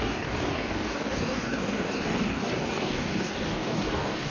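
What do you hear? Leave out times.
Mil Mi-24 helicopter's twin turboshaft engines and five-blade main rotor running loud and steady at takeoff power as it lifts off, passes low and climbs away overhead.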